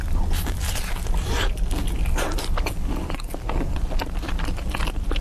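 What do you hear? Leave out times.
Close-miked biting and chewing of a seaweed-wrapped purple rice roll: irregular short, sharp crackles and clicks of mouth and food over a steady low hum.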